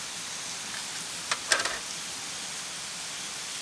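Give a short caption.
Camping gear being handled on a camp table: about ten sharp knocks and clinks of gas canisters and cases being picked up and set down, over a steady hiss.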